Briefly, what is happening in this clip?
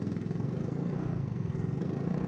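Honda Beat automatic scooter's stock single-cylinder engine breathing through an aftermarket stainless racing exhaust.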